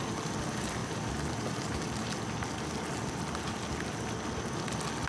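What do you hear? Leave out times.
Mung bean stew with squash and shrimp simmering in a wok, a steady bubbling hiss.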